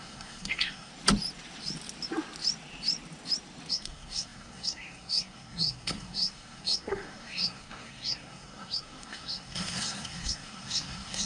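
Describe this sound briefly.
Nestling birds begging from the nest.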